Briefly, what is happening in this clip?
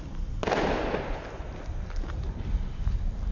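A small Klasek Lumpic 9-shot, 20 mm firework battery firing.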